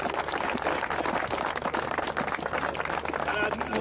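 A group of people applauding, many hands clapping at once.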